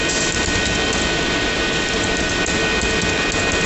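Keys on an ultrasound machine's keyboard being typed in a quick, uneven run of light clicks as a text label is entered on the scan image. A faint steady high tone hums underneath.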